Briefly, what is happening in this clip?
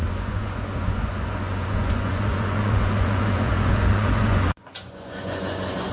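Commercial espresso machine running with a steady low hum, with scattered clicks and knocks from handling the portafilter and cups; it pulls a shot, espresso pouring into the cup. The sound breaks off abruptly several times.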